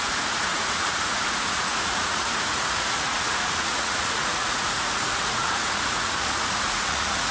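Heavy rain pouring down steadily, a dense, even hiss with no letup.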